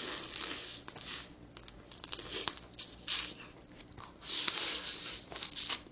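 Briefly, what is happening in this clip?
Close-up eating of steamed blue crab: repeated bursts of crunching shell and sucking meat out of it.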